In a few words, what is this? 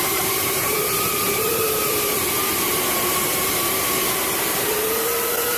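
drone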